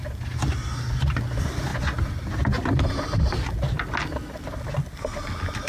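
Irregular knocks, clicks and rubbing as a phone camera is carried and brushed against surfaces through a boat's cabin, a cluster of sharper knocks about halfway through, over a steady low hum.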